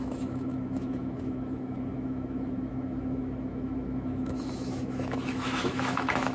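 Steady low hum of room tone, with the rustle and handling clicks of a picture book's paper pages being turned over in the last two seconds or so.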